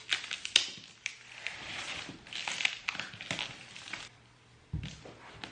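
Packing tape being picked at and peeled off a cardboard box, a run of irregular crackles and clicks of tape pulling away from the cardboard, then the tape strip being crumpled by hand. A dull thump about four and a half seconds in.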